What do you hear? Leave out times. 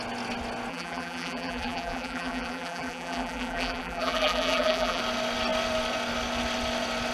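Metal lathe running under power while machining a brake rotor hub, a steady motor and gear whine.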